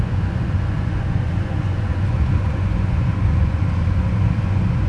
Colombarium ventilation 2
Fête des Morts
Cimetière du Père Lachaise - Paris
Ventilation, grille murale opposée